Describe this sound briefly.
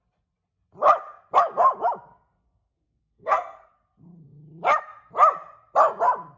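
Small dog barking repeatedly at the camera in short volleys of two to four barks.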